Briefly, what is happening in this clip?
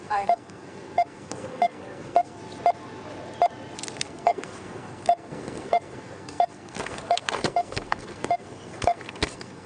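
Checkout barcode scanner beeping as items are passed over it.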